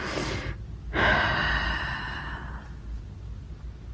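A woman draws a short breath, then lets out a long sigh that fades away over about two seconds.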